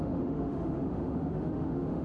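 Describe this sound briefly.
Cabin noise aboard an Airbus A320neo: a loud, steady rush of engine and airflow noise with a low drone from the CFM LEAP-1A engines.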